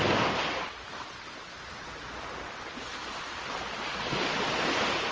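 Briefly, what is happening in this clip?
Sea waves breaking on a beach.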